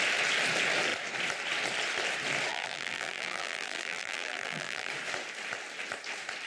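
Audience applauding, loudest in the first second, then slowly dying away.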